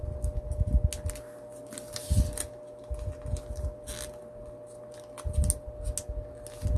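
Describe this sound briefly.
A sheet of origami paper being folded and creased by hand: irregular soft crackles and taps as the paper is handled and pressed down, over a faint steady hum.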